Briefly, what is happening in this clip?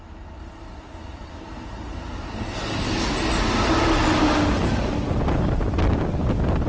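Diesel track tamping machine passing at speed.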